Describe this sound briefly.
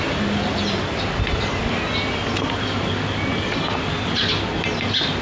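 Small birds chirping intermittently in the background over a steady low ambient hiss, with a few brief sharp clicks.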